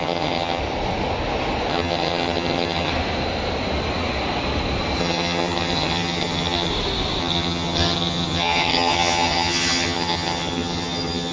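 Berlin U-Bahn train pulling into an underground station and braking to a stop, its running gear rumbling steadily. A high wheel-and-brake squeal joins in the second half as it slows.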